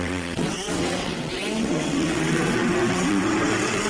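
Motocross bike engine revving hard. Its pitch drops sharply about half a second in, then climbs again and holds high under throttle.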